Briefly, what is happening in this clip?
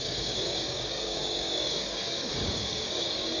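Electric walk-behind concrete cutter, a 10 hp three-phase motor driving a 14-inch blade, sawing a wet concrete slab: a steady, loud, high grinding whine of blade on concrete.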